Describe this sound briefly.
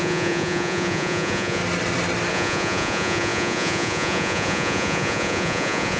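Leather buffing and dedusting machine running with its dust-extraction blower.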